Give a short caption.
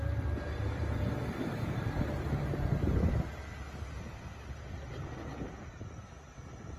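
Massey Ferguson 8690 tractor's six-cylinder diesel engine running as the tractor drives slowly across a snowy yard, the engine note rising and falling as it moves.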